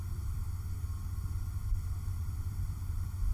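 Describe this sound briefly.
Steady low background hum and rumble with no speech.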